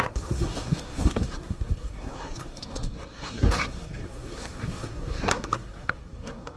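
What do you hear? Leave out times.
Close handling of clothing and cardboard boxes: repeated rustles and small knocks of fabric and card, with voices in the background.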